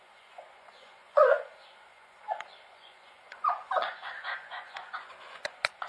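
Chow chow puppy making short calls, a loud one about a second in, then a run of smaller ones, with a few sharp clicks near the end.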